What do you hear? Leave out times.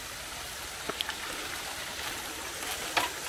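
Footsteps on a woven bamboo footbridge, the deck and bamboo poles creaking and clacking underfoot.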